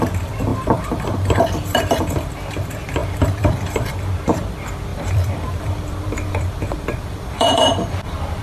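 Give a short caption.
Metal spoon stirring dry flour and salt in a glass mixing bowl, scraping and lightly clicking against the glass.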